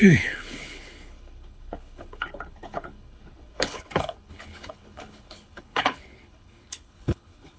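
Scattered clicks and knocks of wire connectors and the plastic housing being handled while a Tefal steam generator iron's base is put back together. It opens with a loud brief sound that slides down in pitch.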